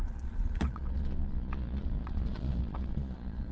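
Vehicle driving slowly on a dirt road, heard from inside the cabin: a steady low rumble of engine and tyres, with a few light clicks and knocks.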